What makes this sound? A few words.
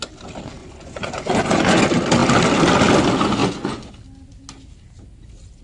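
machine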